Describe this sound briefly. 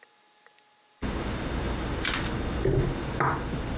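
Chef's knife cutting apples on a wooden cutting board, with apple pieces dropped into a plastic blender jar. For most of the time there are only sparse faint clicks and taps over near silence.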